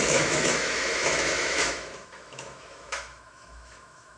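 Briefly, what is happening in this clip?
A few scattered knocks.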